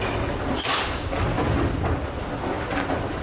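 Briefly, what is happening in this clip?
Indoor airsoft skirmish.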